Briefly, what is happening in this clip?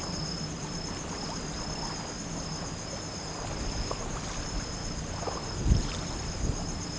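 Insects chirping in a steady, fast, high-pitched pulsing trill over a continuous low hum.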